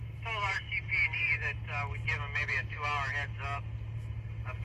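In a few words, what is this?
train horn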